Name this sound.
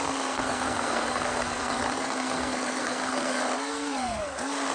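chainsaw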